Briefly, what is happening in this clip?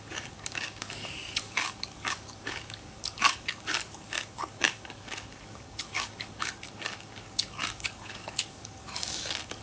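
Close-up crunching of raw buckwheat groats coating a frozen passion fruit chunk as it is bitten and chewed: a dense, irregular run of sharp crackles and crunches with a few short pauses.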